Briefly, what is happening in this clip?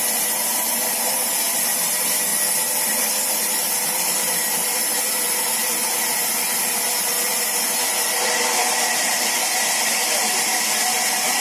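Sawmill machinery running steadily: a loud, even, hiss-like din that does not rise or fall.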